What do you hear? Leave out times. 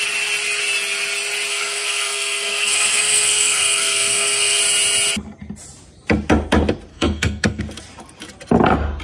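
Electric drill drilling out rivets in a rusty steel laminator base. It starts with a string of short bursts and knocks.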